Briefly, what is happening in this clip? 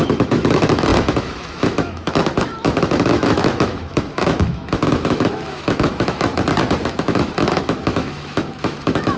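Aerial fireworks display: a dense, continuous crackle of bursting shells and firecrackers.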